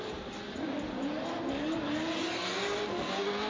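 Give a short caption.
Two drift cars sliding in tandem, their engines revving up and down again and again with the throttle over continuous tyre squeal.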